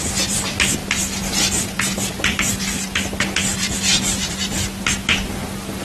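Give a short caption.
Chalk writing on a chalkboard.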